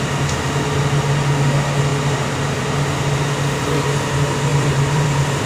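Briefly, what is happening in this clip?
Steady hum and rush of a metro train car's air conditioning and ventilation while the train stands at a station with its doors open.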